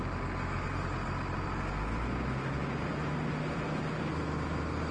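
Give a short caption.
Case IH MX240 tractor's six-cylinder diesel engine idling steadily.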